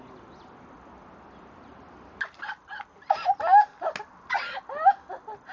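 A young woman laughing loudly in short, high, pitch-bending bursts, starting about two seconds in over a faint steady hiss. The laughter cuts off suddenly near the end.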